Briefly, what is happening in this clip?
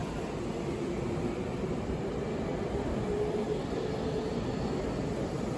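Tokyu 5050-series electric train pulling out of a station.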